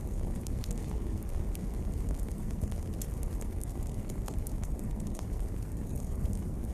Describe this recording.
a small fire crackling underneath the tea tree's.